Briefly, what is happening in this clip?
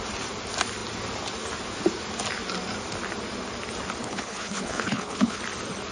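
Honeybees buzzing steadily around an opened hive box, with a few light knocks from handling the wooden hive parts.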